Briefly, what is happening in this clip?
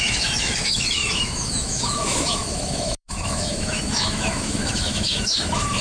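Birds chirping and calling outdoors: scattered short high chirps mixed with lower, brief calls.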